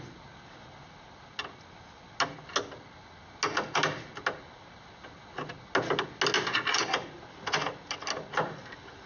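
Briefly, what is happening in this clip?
Metal wrench working a bolt on a bearing housing fastened to a metal frame: irregular sharp metallic clicks and clinks, some in quick runs.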